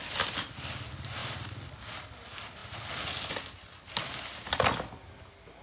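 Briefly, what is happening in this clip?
Hand tools working metal parts.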